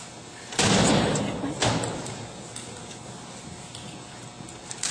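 A loud sudden slam about a second in that dies away over about a second, a second sharp knock just after it, and a fainter knock near the end.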